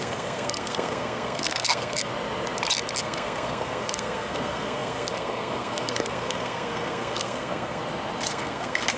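A steady airy hiss with short bursts of crackling clicks: once just after the start, around one and a half and three seconds in, and again near the end. This is work on soldering a touch FPC connector onto an iPad mini logic board.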